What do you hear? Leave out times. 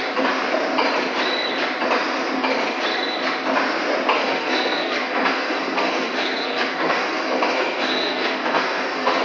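Five-track vertical form-fill-seal liquor pouch packing machine running.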